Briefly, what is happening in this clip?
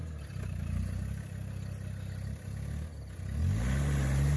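Land Rover Defender 4x4 engine working in deep mud, revving up and down in several surges with steadier running between them.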